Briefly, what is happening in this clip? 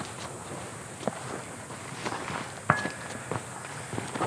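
Scattered sharp clicks and knocks from handling a bipod-mounted rifle and shooting bags, with short snatches of low voices.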